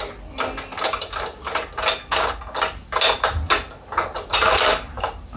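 Irregular small clicks, taps and scrapes from handling a diecast model car, with its screws and a small screwdriver worked at its underside. One louder knock comes about four and a half seconds in.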